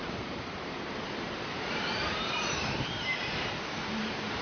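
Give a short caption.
A 1952 steamship docking, heard from its stern: a steady rumbling, churning noise.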